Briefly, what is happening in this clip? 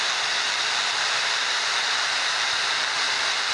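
Electric angle grinder spinning a CD in place of a cutting disc, grinding into a coconut's husk and shell. The motor's whine sags as the disc is pressed in and rises when it is eased off.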